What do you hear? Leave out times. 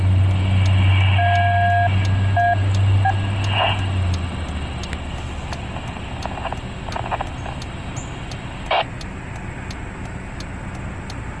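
A two-note tone sounds in five irregular blasts, two of them long and three short.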